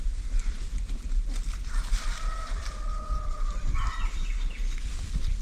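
Free-range chickens calling: one long, level call of nearly two seconds starting about one and a half seconds in, followed by a few short clipped notes.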